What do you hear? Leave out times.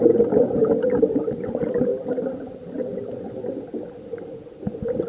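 Scuba regulator breathing heard underwater.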